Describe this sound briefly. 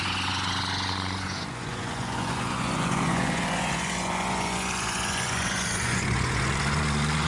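Vintage tractor diesel engines running hard as tractors race past, the engine pitch rising and falling several times with throttle and speed.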